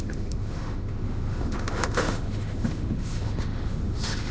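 Steady low rumble of wind and boat noise, with a few quick ticks from a spinning reel being wound at the start and brief washes of noise, one around two seconds in and one just after four seconds in.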